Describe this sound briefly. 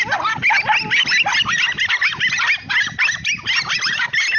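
A pack of dogs barking and yapping in a frenzy, many barks overlapping without a break.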